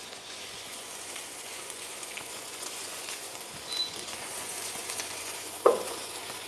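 Sliced white onions sizzling gently in a pot over medium heat as they sweat, with a spoon stirring through them. A brief sharp sound about five and a half seconds in.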